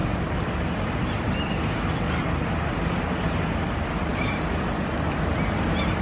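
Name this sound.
ship engine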